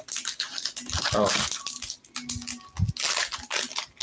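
Foil wrapper of a Pokémon Rebel Clash booster pack being torn open and crinkled by hand: a run of crackling rips and rustles.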